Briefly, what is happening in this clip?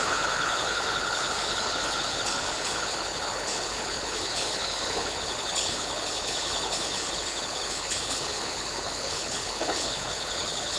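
Insects chirring in a pulsing trill, with short high chirps and ticks over a steady outdoor background.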